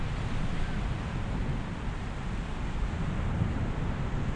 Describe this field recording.
ambience of the beach in winter